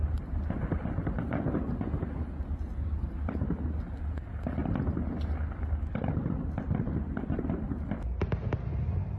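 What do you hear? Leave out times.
Fireworks display: a dense run of shell bursts and crackling over a constant low rumble.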